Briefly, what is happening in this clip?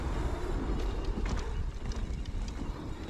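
Mountain bike descending a dirt bike-park trail at speed: steady tyre and wind rumble on the rider-mounted microphone, with scattered clicks and rattles from the bike over bumps.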